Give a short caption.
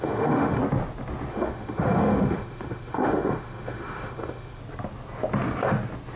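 Cardboard keyboard box being handled and turned on a desk: scattered rustles and scrapes, with a couple of sharper knocks.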